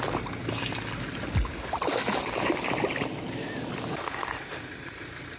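A small hooked redfin perch splashing at the surface while being reeled in and swung ashore on an ultralight rod, with a thump about one and a half seconds in and a flurry of splashes and rustles soon after.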